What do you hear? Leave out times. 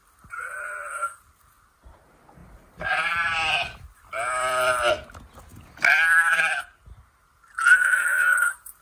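Sheep bleating again and again.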